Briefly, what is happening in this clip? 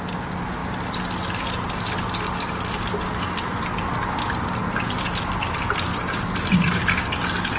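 Hot deep-frying oil sizzling faintly with many fine crackles as stuffed tofu pieces are lifted out of it on a wire strainer, over a steady low hum.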